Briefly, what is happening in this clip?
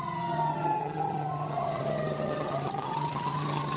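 Several fire truck sirens wailing at once, each rising and falling in pitch and overlapping one another.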